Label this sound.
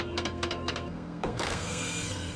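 ratchet wrench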